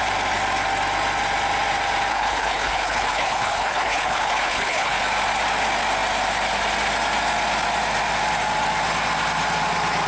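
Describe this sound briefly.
Diesel engine of a semi truck running steadily at low speed as the tractor-trailer pulls slowly past.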